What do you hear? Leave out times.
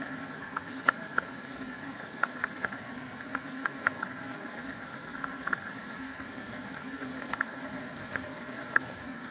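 Underwater audio from a camera housing: a steady hiss under a low hum, dotted with irregular sharp clicks.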